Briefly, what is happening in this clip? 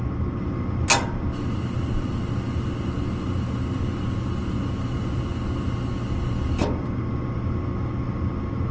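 Gas furnace's inducer draft motor running with a steady hum.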